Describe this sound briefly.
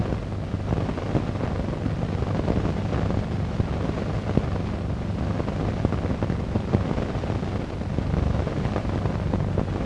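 Steady hiss with a low hum underneath, the background noise of an old film soundtrack, with faint scattered clicks.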